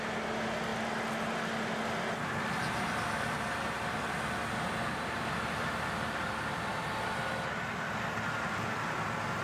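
Harvest machinery (combine harvesters and a tractor) running in the field, a loud, steady rush of engine noise with a few faint steady tones in it. It cuts off suddenly near the end.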